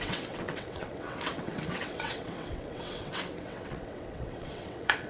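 Wooden balance bike parts being handled and fitted together: a series of light clicks and knocks, with one sharp click about five seconds in the loudest.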